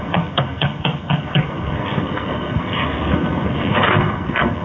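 Light clicks and taps of items being handled on a kitchen counter: six quick clicks, about four a second, in the first second and a half, then a few more near the end.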